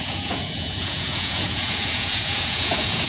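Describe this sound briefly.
JNR class C11 steam tank locomotive hissing steam steadily as it is turned on a turntable, over a low mechanical rumble with a few faint clicks.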